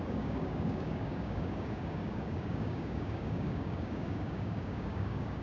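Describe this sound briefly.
Steady, even noise of a thunderstorm over a city, with no distinct thunderclap, weighted toward the low end.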